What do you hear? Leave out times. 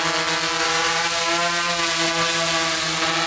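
Quadcopter with four DYS D4215 650 kv pancake brushless motors spinning 10-inch APC propellers, hovering low and descending to land: a steady buzzing whir whose pitch wavers slightly as the throttle is adjusted.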